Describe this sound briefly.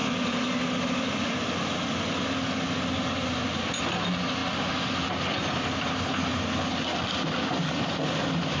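Hyundai 220LC crawler excavator's diesel engine running steadily as the machine works, with a held, even engine note.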